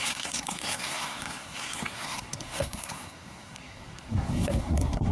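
Papery sausage casing crinkling and tearing as it is peeled off by hand. Then, about four and a half seconds in, a cleaver cuts through the sausage onto a wooden board with a few sharp knocks.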